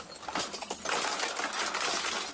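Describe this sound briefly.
Industrial shredder's rotating cutters crunching through printers: a continuous clatter of cracking plastic and snapping metal parts.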